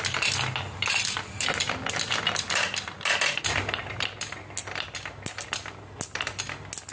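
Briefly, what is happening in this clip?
Marbles and toy cars rolling down a wooden marble run.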